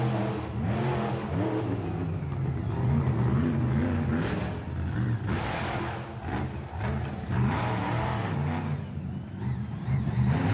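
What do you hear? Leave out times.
Monster truck engines revving hard, loud, over and over, the pitch climbing with each burst of throttle and falling back.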